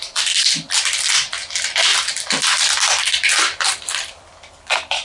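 A MetaZoo trading-card booster pack being torn open and its wrapper crinkled by hand: a dense crackling that thins to a few light rustles about four seconds in.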